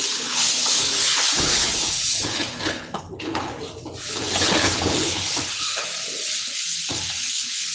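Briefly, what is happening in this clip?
Metal trowel scraping and smoothing wet plaster of Paris on a ceiling.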